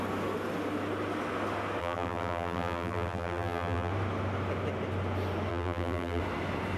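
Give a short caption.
Class 43 HST diesel power car and its coaches moving slowly past along the platform: a steady low engine hum over the rumble of the train rolling by.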